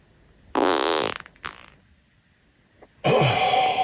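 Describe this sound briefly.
A man farting several times.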